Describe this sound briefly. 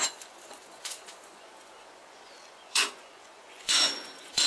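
Hand hammer striking a hot cut chisel set on red-hot flat bar stock over the anvil: some light ticks as the chisel is placed.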